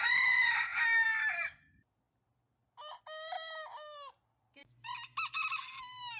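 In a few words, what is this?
rooster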